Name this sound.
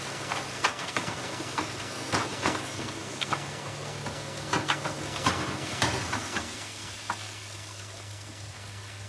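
dump truck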